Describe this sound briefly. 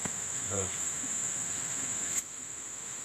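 Steady high-pitched drone of insects, with a few faint clicks over it.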